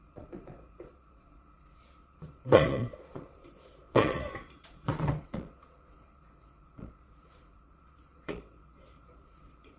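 Pork chops being turned by hand in a stainless steel bowl of soy-sauce marinade: wet squelching of meat in liquid and light knocks against the bowl, with a few louder sudden noises around the middle. A faint steady high hum runs underneath.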